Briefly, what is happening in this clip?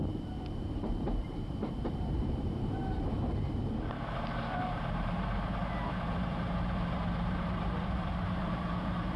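Steady running noise of a narrow-gauge train.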